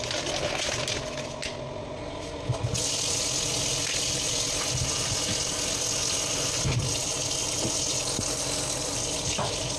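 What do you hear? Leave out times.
Plastic food packaging crinkling and rustling in short bursts, over a steady hum.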